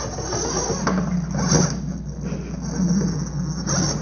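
Sphero BB-8 toy robot rolling across a hardwood floor, a low steady rumble of the ball and its drive on the boards, with a few light knocks near the end.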